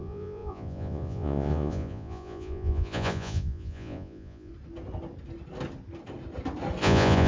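Dove cooing: three long, steady coos, then a quicker run of short coos. Near the end comes a loud, noisy burst.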